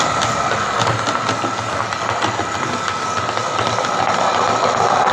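Heljan OO gauge Class 17 model diesel locomotive running along the track: a faint steady motor whine, with scattered clicks from the wheels on the rails, a couple of them louder near the end.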